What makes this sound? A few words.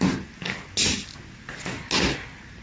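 movement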